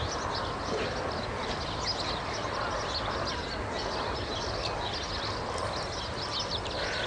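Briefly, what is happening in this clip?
Outdoor birdsong: many small birds chirping in the trees.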